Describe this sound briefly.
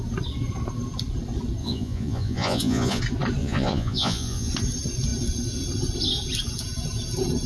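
Wood fire burning quietly under an iron flatbread griddle.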